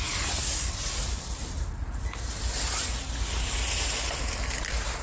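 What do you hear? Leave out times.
Rustling from a handheld camera being moved around, with a few faint light clicks over a low, uneven rumble.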